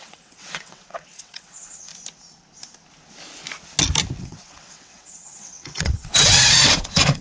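Cordless drill driving screws to fasten a metal electrical box to a wooden wall. The motor runs in a short burst about three and a half seconds in, then in a longer run of about a second and a half near the end, with faint handling clicks in between.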